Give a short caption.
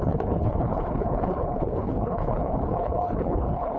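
Steady rushing wind and road noise from a moving bicycle, with a steady high whine running through it.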